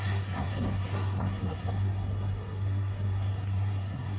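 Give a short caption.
Pot of water at a rolling boil with instant noodles over a gas burner: bubbling over a steady low hum, with metal tongs clicking against the pot now and then.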